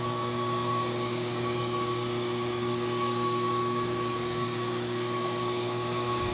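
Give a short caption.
Steady electrical hum from the power equipment in a battery and rectifier room while the batteries are on charge.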